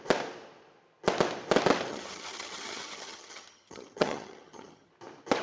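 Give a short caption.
Fireworks going off: sharp bangs of bursting shots, each with a short echoing tail.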